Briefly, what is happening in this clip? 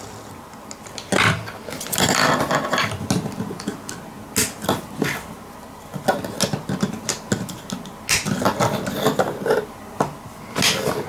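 K'nex plastic wheels and connectors being pushed onto rods by hand: about half a dozen sharp plastic clicks at irregular gaps, with soft handling rattle of the plastic parts between them.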